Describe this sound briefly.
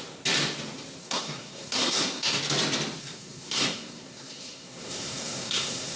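Metal ladle scraping and clanking against a steel wok as rice is stir-fried, with a steady hum underneath. Later comes a quieter stretch.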